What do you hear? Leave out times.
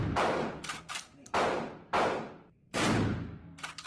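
Kel-Tec KSG 12-gauge pump shotgun fired in an indoor range.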